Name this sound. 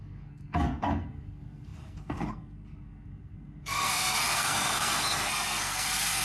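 frying pancake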